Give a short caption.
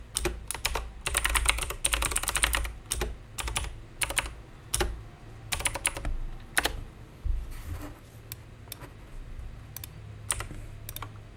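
Typing on a computer keyboard.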